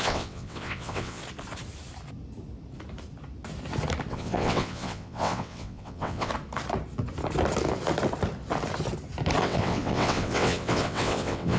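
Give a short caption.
Brown kraft paper crinkling and rustling as it is folded and pressed around a sandwich, in many small crackles.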